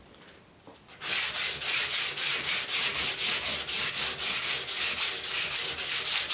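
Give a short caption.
Hand sanding along a Mauser 98K bayonet's steel scabbard in fast back-and-forth strokes.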